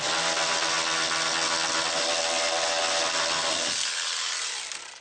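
Powered ratchet running at a steady speed, spinning a grille nut off its plastic stud. It runs for about four seconds, then its lower tone drops away and it trails off.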